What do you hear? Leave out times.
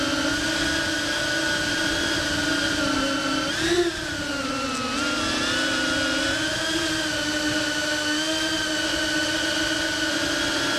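GEPRC CineBot30 3-inch ducted cinewhoop's motors and propellers whining steadily in flight, the pitch drifting up and down with throttle.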